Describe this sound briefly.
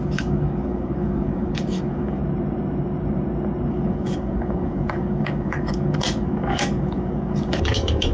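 Hard plastic clicks and taps of a charger adapter and its plug being handled.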